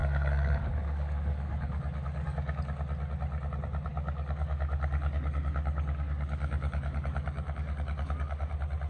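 Heavy construction-machine diesel engine running with a fast, even throb.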